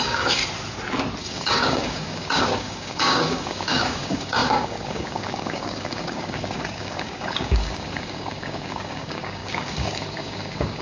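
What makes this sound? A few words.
stirring pot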